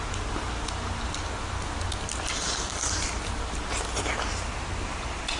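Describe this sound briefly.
Close-up eating sounds of biting and chewing a fried chicken drumstick.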